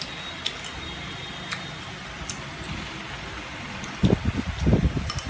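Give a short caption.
Eating at a table: scattered light clicks of chopsticks against plates and bowls, with chewing.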